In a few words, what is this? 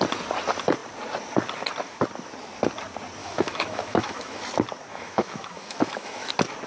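footsteps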